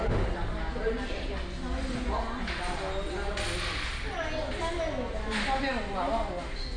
KFC, Jungli City - Chat
In the fast-food chicken restaurant, Zoom H4n + Soundman OKM II